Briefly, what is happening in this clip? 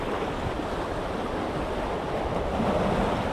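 Sea waves washing and breaking against a concrete-block breakwater, rising and falling in loudness as each wave comes in, with wind buffeting the microphone.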